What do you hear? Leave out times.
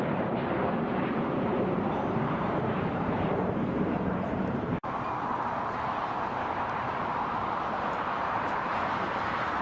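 Jet airliner engine noise, a loud, steady rush.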